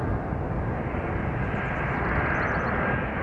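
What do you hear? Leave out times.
Jet engines of Boeing 767-300ER airliners on the runway, a loud steady roar.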